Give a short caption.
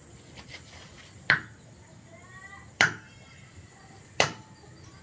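Golok machete with a duralumin handle knocked butt-first onto a stone block to drive the handle down onto the tang: a light tap.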